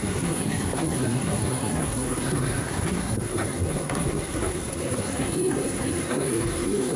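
Loud, steady rumble of aircraft and ground equipment running on an airport apron, with a high steady whine over it. Knocks about once a second from footsteps on the metal treads of aircraft boarding stairs.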